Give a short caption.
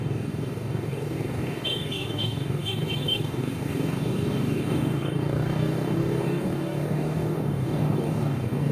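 Motorcycle engine running steadily while riding in a group of motorcycles.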